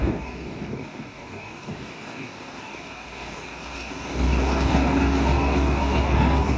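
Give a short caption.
BR Class 14 diesel-hydraulic locomotive's Paxman Ventura six-cylinder engine, running at a low drone and opening up in steps.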